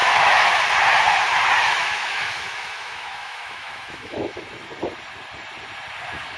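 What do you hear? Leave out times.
Electric locomotive BB 7409 hauling a rake of passenger coaches past at speed. Rail noise and a steady high whine build as the train approaches.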